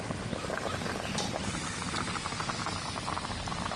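Goat intestine and potatoes boiling in water in an iron kadai: faint steady bubbling with many small irregular pops.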